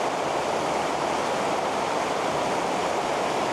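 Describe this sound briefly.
Steady rushing of a fast river flowing over a bed of many stones.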